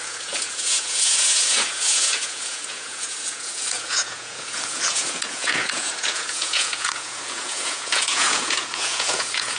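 Six-week-old puppies playing and scuffling on carpet: soft pattering and scratching of paws and claws, with scattered small clicks and knocks.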